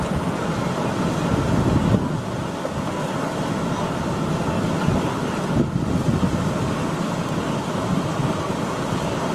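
A large herd of wildebeest splashing across a river: a steady rush of churning water.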